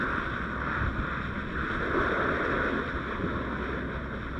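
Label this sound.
vehicle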